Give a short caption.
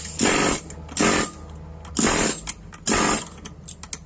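Pneumatic air chisel hammering out the rivets that hold the lining on a drum brake shoe, running in many short bursts with brief pauses between.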